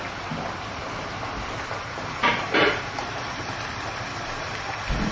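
A pan of chicken curry simmering on a gas hob, a steady sizzling hiss, with two light knocks about halfway through and a low bump near the end before the sound cuts off abruptly.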